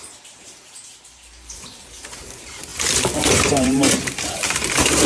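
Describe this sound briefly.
Indistinct talking in a small room, in several stretches.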